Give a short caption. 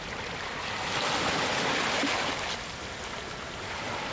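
Ocean surf washing onto a beach.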